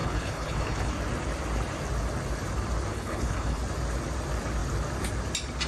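Steady low rumble and hiss of a kitchen with keema cooking in a pot on a gas stove. Near the end come several sharp clicks as a wooden spoon stirs and knocks against the pot.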